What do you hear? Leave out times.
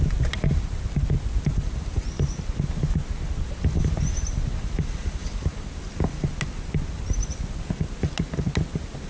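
Uneven low rumble and irregular knocks from a small boat moving on a lake, with a few sharp clicks.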